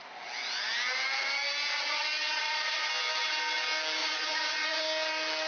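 Handheld high-speed rotary tool spinning up about half a second in with a quickly rising whine, then running at a steady high pitch while it trims the fiberglass flange off the layup.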